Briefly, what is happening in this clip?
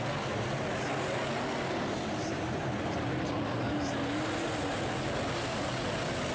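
Late model sedan race cars' engines running hard around a dirt speedway oval. The sound is a loud, steady drone whose pitch wavers up and down as the cars lap.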